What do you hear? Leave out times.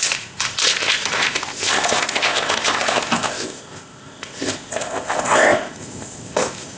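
Packaging being handled.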